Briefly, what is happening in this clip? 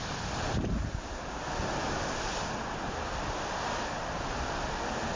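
Water rushing and wind noise on the microphone as a rider slides down an enclosed water slide tube.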